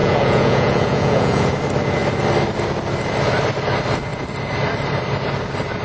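Wind-driven brush fire burning, a loud steady rushing noise of flames and wind, with a steady engine drone underneath.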